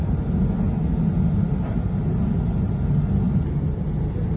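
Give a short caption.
Steady low rumble of a Dubai Tram car running along its track, heard from inside the passenger car, with a faint thin whine coming and going.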